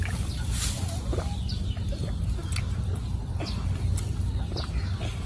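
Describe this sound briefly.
Chickens clucking, short scattered calls over a steady low rumble.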